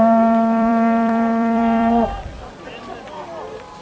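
A blown horn held on one long, steady note that dips slightly in pitch and cuts off a little over two seconds in.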